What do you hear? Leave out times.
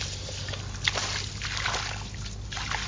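Shallow muddy paddy water splashing and sloshing in short, irregular bursts as a person wades and gropes through it by hand.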